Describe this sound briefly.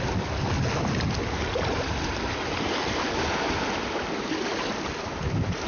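Wind buffeting the microphone in low gusts, over a steady wash of small waves on a rocky seashore.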